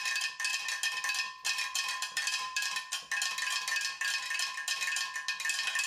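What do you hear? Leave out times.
A spoon stirred fast inside a glass jug of mojito, clinking rapidly against the glass, which rings with a steady high tone under the clinks. The stirring is to dissolve the sugar.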